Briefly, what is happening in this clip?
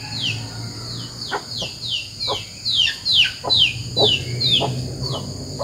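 Domestic chickens clucking softly as they forage, over a steady high insect drone and many quick chirps that fall in pitch.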